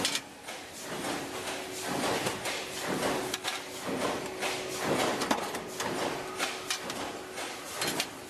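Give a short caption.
Metalworking shop noise around a flywheel punch press stamping metal lock faceplates.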